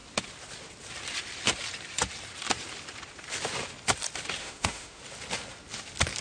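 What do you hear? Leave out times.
Dry corn stalks and leaves being pulled and broken by hand, crackling and snapping.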